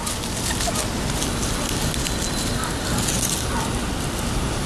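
Light crackling and rustling of dry leaves and grass as puppies' paws move over them, a scatter of small irregular clicks.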